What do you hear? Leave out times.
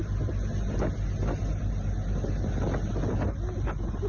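Motorboat under way at speed: the engine running steadily under a rush of wind on the microphone and water from the wake.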